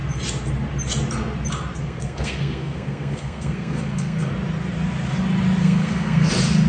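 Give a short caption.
Hair-cutting scissors snipping through hair.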